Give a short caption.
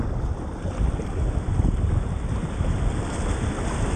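Loud rushing whitewater of a river rapid, heard close up from a kayak running through it, with wind buffeting the microphone.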